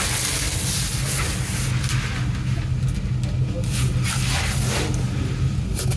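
Shrink-wrapped CD box being handled: the plastic wrap crinkles and rustles in a few short crackles as it is lifted and turned over, above a steady low hum.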